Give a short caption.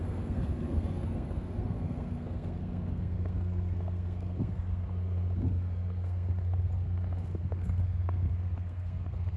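A large engine running steadily, a deep unchanging hum with overtones, with scattered soft footsteps in snow.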